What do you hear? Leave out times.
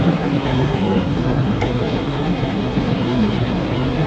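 Steady road noise of a vehicle cruising at freeway speed, heard from inside the cabin: tyre rumble, engine drone and wind blending into an even, unbroken noise.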